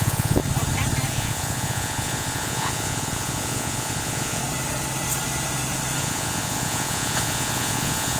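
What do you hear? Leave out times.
Farm diesel engine running steadily at low revs.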